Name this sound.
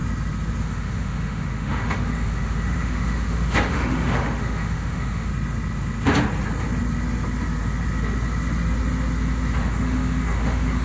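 excavator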